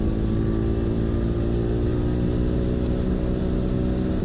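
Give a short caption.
Vespa PX 150's two-stroke single-cylinder engine running through a DRC Victory racing exhaust while riding, its pitch rising and falling gently with the throttle.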